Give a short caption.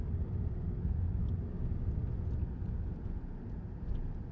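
A car driving through town streets: a steady low rumble of engine and road noise, with a few faint ticks.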